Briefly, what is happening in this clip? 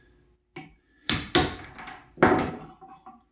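Claw hammer striking the handle of a Stanley bench chisel to chop waste out of a joint in pine.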